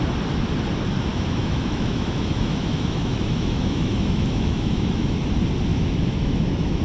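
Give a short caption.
Pacific Ocean surf: waves breaking offshore in a steady, continuous wash, with wind on the microphone.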